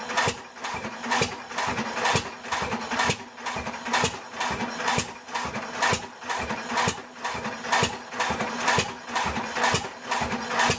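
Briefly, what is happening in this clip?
7 hp Waterloo Boy Type K hit-and-miss stationary gas engine running.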